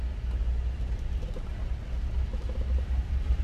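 Low, uneven rumble inside the cab of an Isuzu Elf 4x4 campervan driving over a broken, landslide-damaged road surface.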